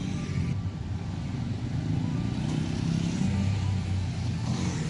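Motorcycle engines running as a group of bikes rides slowly past, a steady low engine drone, with one bike passing close near the end.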